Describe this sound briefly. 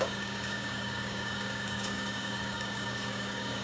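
Steady machine hum made of several fixed tones, with a few short clicks and knocks over it.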